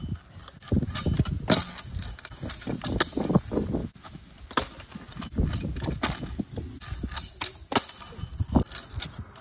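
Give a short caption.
Pro scooter doing flat tricks on rough asphalt: the wheels rolling on the road, broken by many sharp, irregular clacks as the deck and wheels land and the scooter hits the pavement.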